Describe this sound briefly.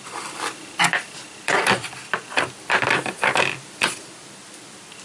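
Hard plastic toy pieces of a Play-Doh pizza playset clicking and knocking together as they are handled and set down, with some light scraping.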